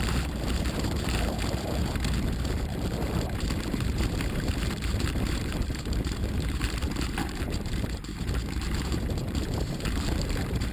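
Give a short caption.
Steady wind rush on the microphone of a camera riding on a mountain bike descending a snowy track, mixed with rolling tyre noise and frequent small knocks and rattles from bumps.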